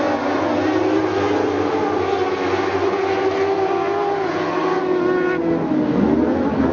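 A pack of dwarf race cars racing, their motorcycle engines running hard together. Several engine notes overlap, their pitch wavering up and down as the cars go through the turn.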